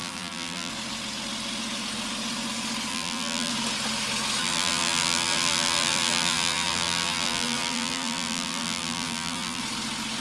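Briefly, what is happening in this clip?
Triumph 2.0-litre Vitesse straight-six engine idling steadily.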